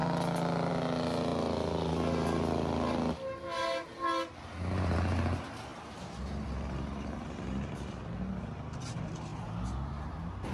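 Diesel dump truck engine pulling hard uphill, its pitch falling slowly as it lugs under load. About three and a half seconds in, a horn sounds in a quick series of blasts for about a second. Then a deep, uneven engine rumble follows.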